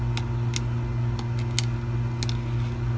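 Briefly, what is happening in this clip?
A steady low electrical hum with about eight faint, sharp ticks scattered through it, from a paper cup of water being slowly tilted and poured onto a plate.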